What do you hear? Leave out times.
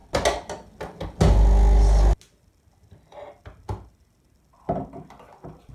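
Glass cup and spoon clinking and knocks from handling the capsule coffee machine.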